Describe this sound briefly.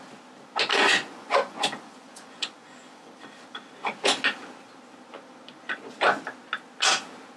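Metal pulley being worked onto a spindle by hand inside a metal housing: scattered sharp clicks and knocks.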